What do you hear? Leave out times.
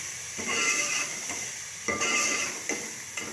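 Onion-tomato masala with freshly added spices frying in a metal pot on a gas burner, with a steady sizzle.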